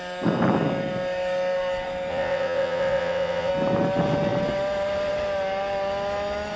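Water-cooled 40cc two-stroke racing minibike engine held at high revs under full throttle, a steady high-pitched note that climbs slowly. Two short rough bursts break in, about half a second and about four seconds in.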